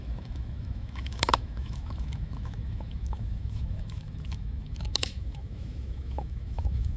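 A dog chewing a raw lamb shank, with small wet clicks of chewing and two loud sharp crunches, about a second in and again about four and a half seconds in.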